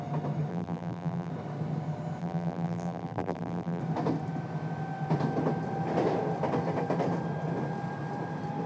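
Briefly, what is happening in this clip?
JR West 521 series electric train with Toshiba IGBT-VVVF drive heard on board while running: the traction motor whine rises slowly in pitch as the train gains speed, over the rumble of the wheels. Rail-joint clicks sound throughout.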